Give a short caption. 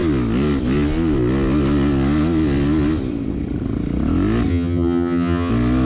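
Off-road motorcycle engine revving hard, its pitch rising and falling again and again with the throttle as it works up a steep dirt hill climb.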